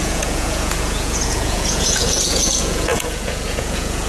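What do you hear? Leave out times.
Outdoor evening ambience: scattered short bird chirps over steady background noise.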